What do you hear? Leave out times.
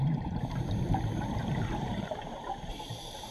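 Scuba diver breathing through a regulator underwater.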